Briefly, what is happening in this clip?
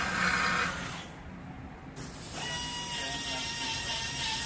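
Power tool working on a car's exhaust system under a lift.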